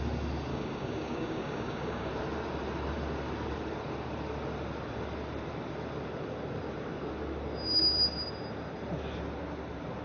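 A KiHa 75 diesel railcar pulling slowly along the platform, its diesel engine and wheels giving a steady rumble. About seven and a half seconds in, a short, loud, high-pitched squeal of the brakes as it comes to a stop.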